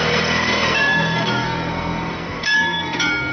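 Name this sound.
level crossing bell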